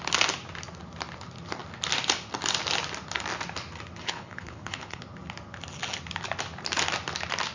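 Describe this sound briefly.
Chips Ahoy cookie package's resealable plastic wrapper crinkling as it is handled and its seal peeled open.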